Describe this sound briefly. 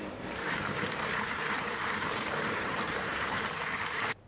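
Hands rolling and rubbing small green limes with coarse salt around a bowl.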